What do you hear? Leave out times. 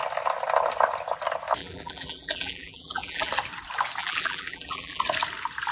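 Rice being washed by hand in a metal bowl of water: the grains are rubbed and swished, with splashing, dripping and trickling as the cloudy rinse water is tipped off into the basin.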